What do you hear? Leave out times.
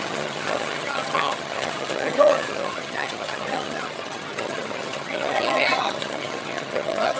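Water splashing as water polo players swim and grapple in a pool, an even churning wash, with scattered distant shouts from players and spectators.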